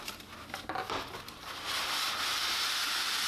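Cardboard box handled with a few light knocks, then a styrofoam packing insert sliding out of the cardboard box, a steady rubbing scrape lasting about two seconds that stops near the end.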